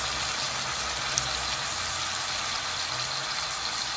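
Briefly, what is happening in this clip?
Sliced onions, tomatoes and scallions sizzling steadily in hot oil in a metal pot.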